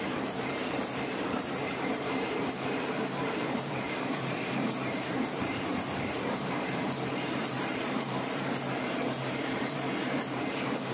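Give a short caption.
Heidelberg offset printing press running steadily, its inking rollers turning.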